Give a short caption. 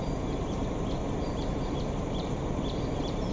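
Eucalypt bushland ambience.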